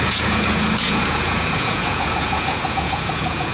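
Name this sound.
engine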